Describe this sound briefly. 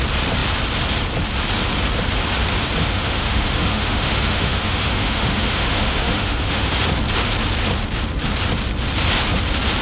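Heavy rain beating on a moving car's roof and windshield, heard from inside the cabin as a steady, dense hiss over a continuous low rumble of road and wind noise.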